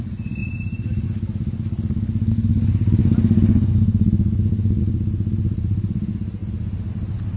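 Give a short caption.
Engine hum of a passing motor vehicle.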